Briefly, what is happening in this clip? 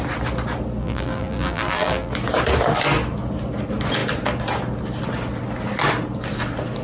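Hands handling a vinyl bag panel and fitting pronged metal strap connectors through it: faint rustling and sliding of the vinyl, with a few sharp taps.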